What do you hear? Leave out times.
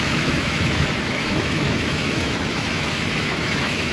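Steady road noise from a Honda Civic driving on a wet, slushy snow road.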